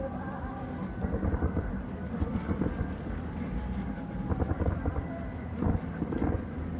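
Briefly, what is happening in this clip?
Distant fireworks finale.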